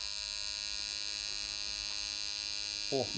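Tattoo machine buzzing steadily while a line is inked into the skin of a man's chest.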